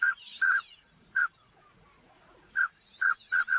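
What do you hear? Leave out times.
Northern pintail ducks calling: short whistled calls repeated in quick clusters of two to four, broken by a few longer, louder bursts of calling.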